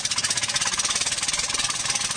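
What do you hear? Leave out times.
Small inboard engine of a wooden river fishing boat starting up.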